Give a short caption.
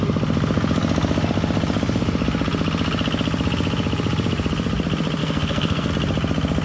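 Single-cylinder diesel engine of a Cambodian two-wheel walking tractor (koyun) running steadily under load as it pulls a trailer along a rutted dirt track, with a fast knocking beat and an occasional clatter from the rig.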